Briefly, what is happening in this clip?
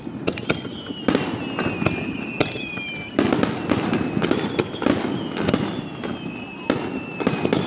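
Aerial fireworks shells bursting in quick succession, a steady stream of sharp bangs and crackles.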